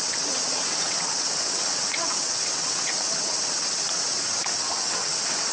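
Steady high-pitched drone of summer cicadas, with faint distant voices and a sharp click about four and a half seconds in.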